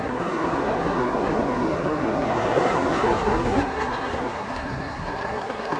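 Small sea waves washing over a low rocky shelf: a steady rush of surf that swells a little in the middle and eases again.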